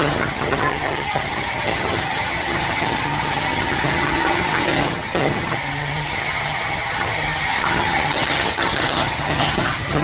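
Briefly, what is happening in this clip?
Beetleweight combat robots fighting in an enclosed arena: electric motors whining, rising and falling in pitch.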